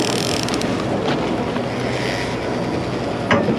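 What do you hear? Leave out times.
Wind on the microphone over the steady drone of a party boat's engine, with the hiss swelling and dropping and a few faint knocks.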